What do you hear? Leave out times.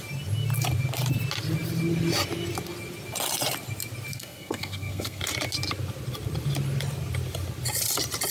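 Chunky plastic toy gears and rods being handled and fitted onto a plastic gearbox frame.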